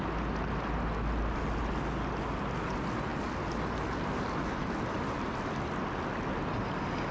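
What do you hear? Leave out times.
Steady rush of river water flowing over a riffle.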